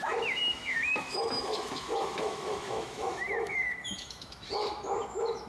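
A dog barking in quick runs of about three barks a second, pausing briefly before a second run near the end, with birds whistling over it.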